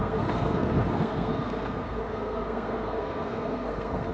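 Tugboat's diesel engine running with a steady drone as it passes.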